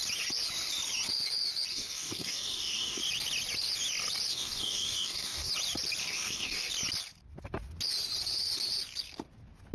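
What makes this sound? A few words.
angle grinder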